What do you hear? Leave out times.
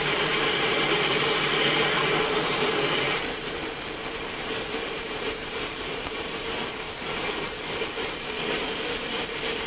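Steam locomotive venting steam: a loud, steady hiss that shifts in strength a few times.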